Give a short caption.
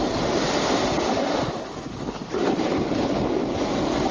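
Wind buffeting the microphone of an Insta360 camera carried down a ski run at speed, with the rush of sliding on snow underneath.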